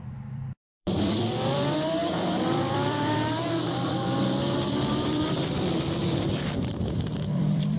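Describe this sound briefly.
Lamborghini Huracán V10 engines idling steadily at a stop.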